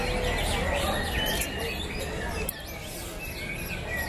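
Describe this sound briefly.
Many caged songbirds singing at once in a contest, a dense chorus of overlapping chirps and trills, over a steady low rumble.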